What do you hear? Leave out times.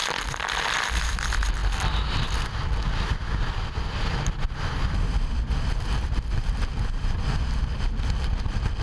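Typhoon-force wind buffeting the microphone with a steady low rumble, over the noise of heavy surf breaking on rocks.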